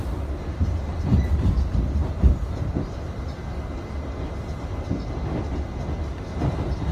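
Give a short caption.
Inside an R68A subway car running at speed: a steady low rumble of the wheels on the rails, with irregular clacks and knocks as the wheels pass over rail joints.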